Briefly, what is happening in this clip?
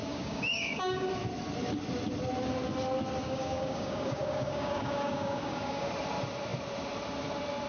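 Rodalies electric commuter trains running through the station: a steady electric whine, with other tones gliding up and down in pitch, over the rumble of the wheels.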